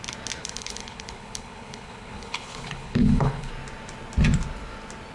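Small taps and handling noises on a wooden tabletop as hands handle the paper-craft pieces and tools, with two sharper knocks about two and a half and four seconds in.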